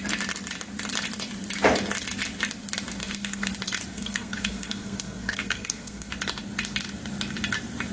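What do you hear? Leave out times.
Hot coconut oil sizzling and crackling in a metal kadai as a spoonful of dal fries in it, a dense patter of fine pops over a steady low hum.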